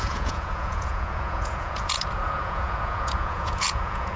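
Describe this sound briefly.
Steady low rumble of background noise.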